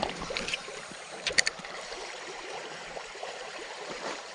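A shallow stony river flowing, a steady rush of running water, with a couple of sharp clicks about one and a half seconds in.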